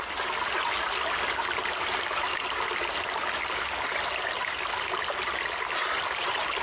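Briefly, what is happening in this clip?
Small creek trickling and babbling steadily, a constant rush of running water dotted with little splashes.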